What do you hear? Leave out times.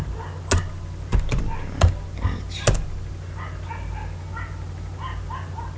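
Computer keyboard keystrokes.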